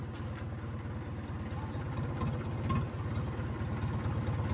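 Mahindra tractor's diesel engine running with a steady low throb, heard from the driver's seat, growing a little louder about one and a half seconds in as the tractor is eased forward. A brief knock about three seconds in.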